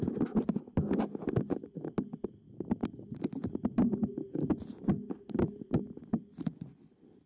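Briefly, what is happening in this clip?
Bicycle rolling over cracked, bumpy asphalt: constant irregular clattering and rattling from the bike over the cracks, on top of a low rumble from the tyres.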